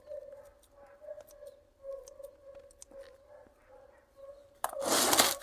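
Scissors snipping parsley seedlings during a pruning, a string of small sharp clicks. Near the end come two loud rustling, tearing noises, each under a second long.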